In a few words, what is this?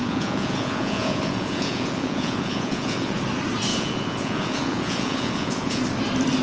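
subway train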